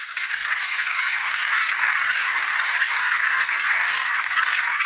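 A large audience applauding, a loud steady clapping that breaks out all at once.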